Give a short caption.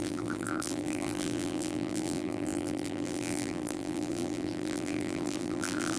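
Outdoor ambience.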